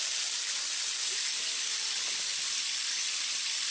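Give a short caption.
Steady hiss of falling rain, with a handful of sharp clicks or ticks.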